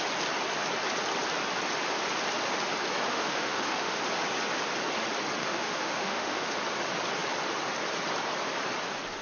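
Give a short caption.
Trinity River rushing over a shallow gravel riffle: a loud, steady rush of water.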